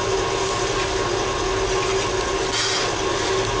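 Steady low electrical hum, with one brief soft hiss about three seconds in.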